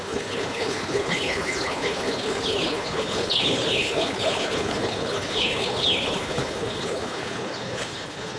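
Dawn chorus of several birds: short falling chirps and whistles, with a quick run of repeated notes in the first two seconds, over a steady low background hum.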